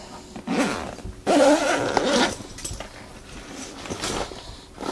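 Zippers being pulled open on a nylon medical jump bag, with the fabric rustling as the bag is handled: a few separate swishes, the longest and loudest about one and a half seconds in.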